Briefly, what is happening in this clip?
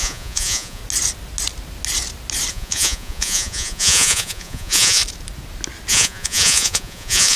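Ferrocerium fire steel scraped hard and repeatedly with a striker, throwing sparks onto fatwood shavings to light them.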